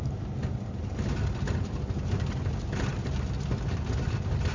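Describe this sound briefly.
Steady low rumble of road and engine noise inside the cabin of a moving Chevrolet.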